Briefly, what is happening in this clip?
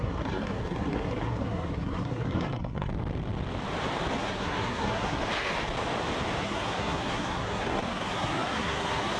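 Loud, steady rush of freefall wind over the camera's microphone during a skydive.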